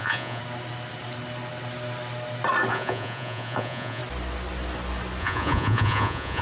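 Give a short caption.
Irregular light metallic clinks and knocks, with a short ring after some: pressed-steel toy parts and hand tools being handled on a workbench.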